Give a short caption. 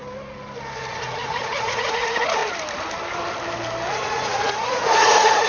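Homemade 3D-printed RC outrigger speedboat running at speed, its motor whine rising and falling in pitch with the throttle, over a hiss of spray.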